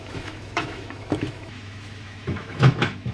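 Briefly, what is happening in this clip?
Kitchen handling noises: a series of knocks and clatters of pans, utensils and containers being moved on a worktop, over a steady low hum.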